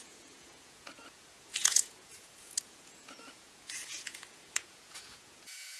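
Light clicks and scrapes of a thin metal rod being worked through a drilled hole in a wooden sword handle, the loudest a quick cluster about two seconds in. Near the end the sound cuts to a steady hum.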